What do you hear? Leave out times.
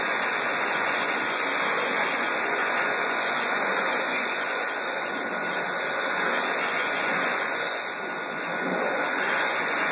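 Dyson Airblade hand dryer running with hands in its air slot: a steady rush of blown air with a thin, steady high whine.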